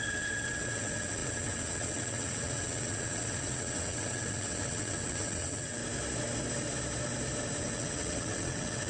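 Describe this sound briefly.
Metal lathe running while a boring bar cuts the through bore in a cast Zamak (ZA-12) hand wheel.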